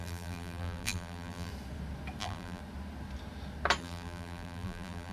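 Three light clicks and clinks, the loudest about three and a half seconds in, as a metal powder scale pan and a plastic charge tube are handled and set down while a weighed black powder charge is decanted into the tube.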